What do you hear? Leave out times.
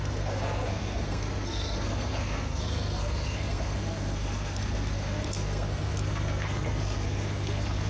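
Water running and splashing into live seafood tanks from their circulation pipes, a steady trickling wash over a constant low hum.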